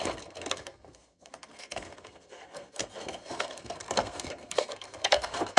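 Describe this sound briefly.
Rigid clear plastic blister packaging being handled and packed into a cardboard box.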